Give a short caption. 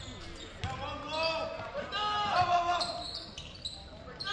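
Basketball game in a gym: the ball dribbling and bouncing on the hardwood court under a steady hubbub of players' and spectators' voices and shouts.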